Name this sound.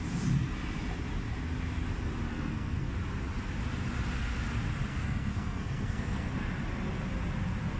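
vehicle engine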